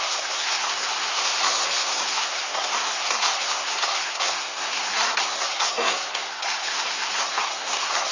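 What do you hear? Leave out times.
Heavy rain mixed with hail: a dense, steady rush of rain with many short, sharp ticks of hailstones striking.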